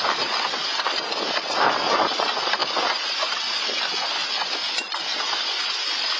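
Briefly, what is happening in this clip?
Hailstones pelting down in a dense, unbroken clatter of countless small impacts, heard through an outdoor security camera's microphone.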